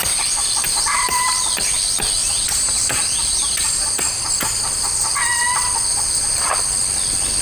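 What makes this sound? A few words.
chicken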